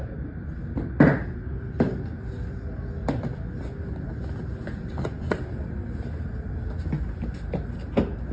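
A handful of scattered knocks and clicks from objects being handled, the loudest about a second in, over a steady low hum.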